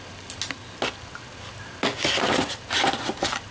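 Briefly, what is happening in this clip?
Handling noise as the contents of a cardboard DVD gift box are packed back in: rustling, clicks and light knocks from cases, cards and the box in scattered bursts with short pauses between.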